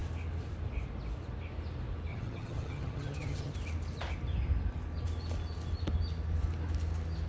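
Dry leaves crackling and rustling as a German Shepherd puppy noses and steps through them, while small birds chirp repeatedly in short high calls. A steady low hum runs underneath.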